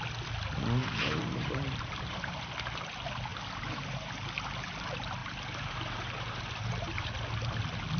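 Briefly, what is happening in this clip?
Shallow mountain creek running over a gravel riffle: a steady babble and rush of water.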